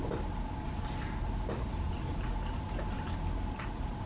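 Forks clicking and scraping against bowls of food, with two sharper clicks in the first two seconds and lighter ones after, over a steady faint hum.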